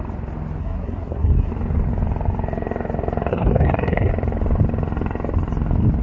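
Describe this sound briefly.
Helicopter approaching.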